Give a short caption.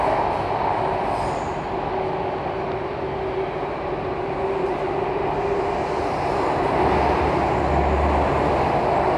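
Alstom Metropolis C830 metro train heard from inside the car, running with a continuous rumble and wheel-on-rail noise. Its motor whine slides slowly down in pitch and the noise eases as the train slows for the station.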